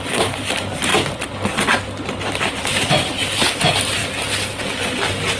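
Plastic parcel mailer bag crinkling and crackling in irregular sharp snaps as it is handled and turned over, over a low steady hum.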